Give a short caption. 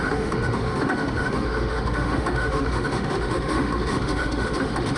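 Graphtec CE6000-60 vinyl cutting plotter cutting a job. Its servo motors whine in short, changing spurts as the cutting head and the rollers shuttle the vinyl back and forth, with faint clicks.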